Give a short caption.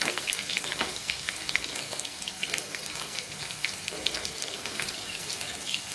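Cornflour-coated chicken pieces deep-frying in hot oil in a kadhai: a steady crackling sizzle, while a slotted spoon stirs and turns the pieces in the pan.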